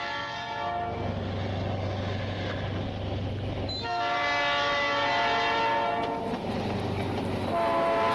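Diesel locomotive horn blowing a steady chord in long blasts: one blast ends about half a second in, another sounds through the middle, and a third begins near the end. A low steady rumble fills the gaps between blasts.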